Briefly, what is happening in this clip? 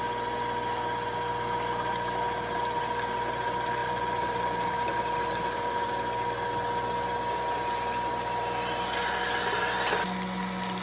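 PURE two-stage juicer's motor-driven press running steadily: a machine hum with a steady higher whine as it squeezes cloth bags of fruit mash, with juice streaming out.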